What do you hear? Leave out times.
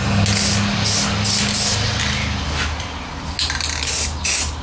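Aerosol spray paint can hissing in a long string of short bursts, some longer than others, as black paint is sprayed onto a repaired steel wagon axle.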